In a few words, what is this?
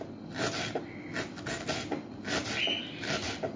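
knife chopping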